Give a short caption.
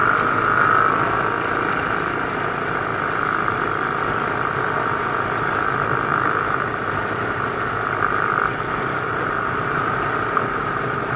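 Mash Cafe Racer 250cc motorcycle engine and exhaust running at road speed, heard from the bike's own onboard camera. A steady note that swells and fades several times.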